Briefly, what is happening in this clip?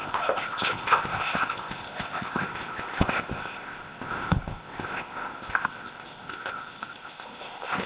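Shallow, rocky creek running over stones, with the irregular knocks and splashes of footsteps on the wet stream bed.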